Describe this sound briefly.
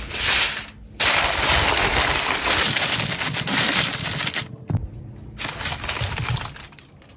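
Aluminium foil crinkling as it is handled and pressed over a baking dish. It comes in several bursts.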